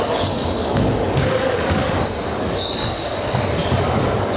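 Basketball game sounds in a sports hall: many short, high squeaks from sneakers on the hardwood court, with the basketball bouncing on the floor. The hall's echo is heard over it.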